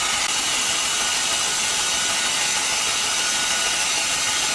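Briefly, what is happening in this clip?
Horizontal band sawmill running.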